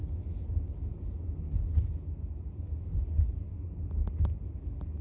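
Steady low rumble of a 2003 New Flyer D40LF diesel city bus under way, heard from inside the cabin, with a few brief clicks from the body.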